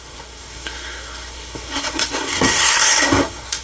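Hands handling a small plywood resistor-load box: a rustling scrape of about a second, with a few sharp clicks, about two seconds in, over a faint steady hum.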